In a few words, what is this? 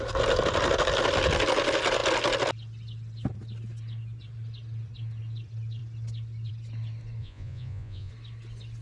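nuts in liquid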